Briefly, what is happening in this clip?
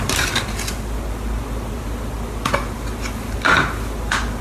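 Slime being handled by hand: irregular soft clicks and sticky pops, with a few louder pops scattered through.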